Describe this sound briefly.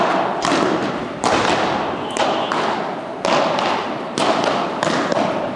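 Padel rally: the ball is struck back and forth with padel rackets.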